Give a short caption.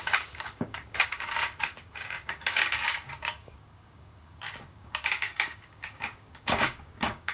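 Metal parts of a laminate floor cutter clinking and rattling as its frame is handled and put together.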